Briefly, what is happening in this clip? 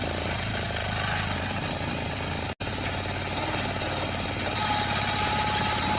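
Reaper binder's engine running steadily as the machine cuts wheat.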